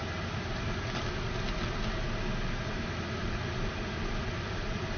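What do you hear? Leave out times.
A steady mechanical hum with a few light clicks of a fork and spatula against a frying pan as a tortilla is filled and cooked.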